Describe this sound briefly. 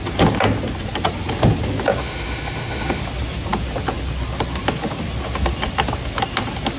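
Scattered small metallic clicks and taps as the negative battery cable terminal, its clamp bolt already loosened with an 8 mm wrench, is worked loose and pulled off the battery by hand.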